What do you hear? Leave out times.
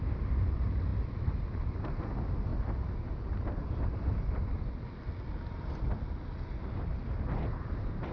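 Wind buffeting a GoPro Hero 6 Black's microphone as a mountain bike rolls along a paved trail: a steady low rumble with occasional light knocks.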